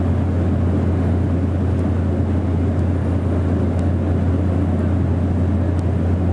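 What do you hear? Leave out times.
Cabin noise of a small propeller plane in flight.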